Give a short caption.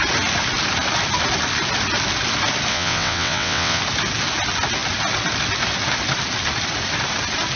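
Extreme hail pelting a driveway, lawn and parked pickup truck: a dense, steady clatter of countless small hailstone hits.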